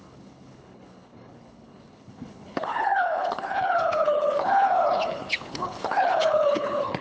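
Professional women's tennis rally: after a hush, sharp racket hits on the ball start about two and a half seconds in, most of them followed by a loud shriek from the hitting player that falls in pitch, about four shrieks roughly a second apart.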